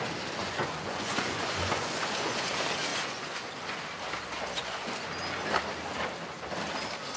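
FR130.2 wheel loader working in earthquake rubble: a steady clatter and crunch of broken masonry and debris under the machine, with a sharp knock about five and a half seconds in.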